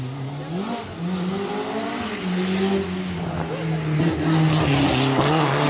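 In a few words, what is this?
car engine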